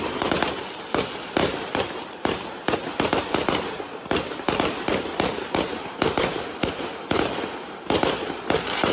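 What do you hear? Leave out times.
Fireworks display.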